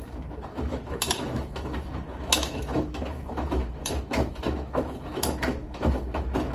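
Bosch front-loading washing machine tumbling a full load of wet laundry: a low steady motor hum under sloshing and the clothes flopping in the drum, with sharp clicks and knocks every second or so. The drum stops just before the end.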